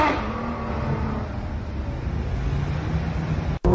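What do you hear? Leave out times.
A car engine accelerating hard through the gears, heard from inside the cabin: its note climbs and drops back at each upshift, again and again.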